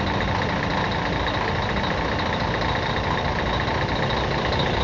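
Tour coach's diesel engine idling steadily while parked, with a faint steady high whine on top.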